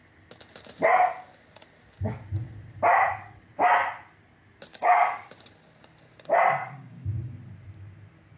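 American Cocker Spaniel barking about five times, sharp single barks about a second apart, set off by the sound of fireworks. Between the barks come low booms of fireworks playing from a tablet's speaker.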